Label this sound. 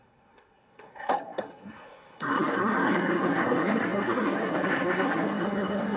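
drill press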